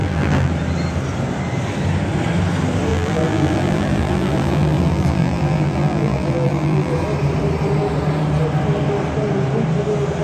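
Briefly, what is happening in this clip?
A pack of Ministox stock cars racing round an oval: several small engines running together in a steady drone, their pitch wavering up and down as the cars pass and circulate.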